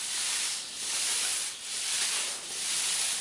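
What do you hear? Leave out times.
Long-handled paint roller rolling wet concrete stain onto a concrete floor.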